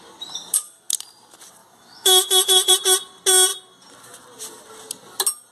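Motorcycle disc horn sounded in a quick series of five short beeps and then one slightly longer beep, as it is tested while its tone-adjusting screw is set with a screwdriver. A few brief clicks come before and after the beeps.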